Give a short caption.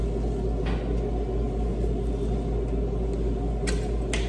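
Steady low hum of a running kitchen machine, with a few faint clicks and crinkles from a seasoning package being worked open by hand.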